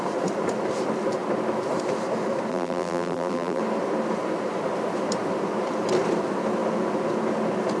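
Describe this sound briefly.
Steady engine and road noise of a vehicle being driven, with a few faint clicks.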